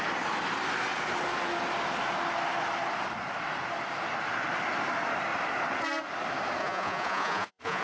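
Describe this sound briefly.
Heavy trucks and cars passing on a motorway, a steady rush of tyre and engine noise.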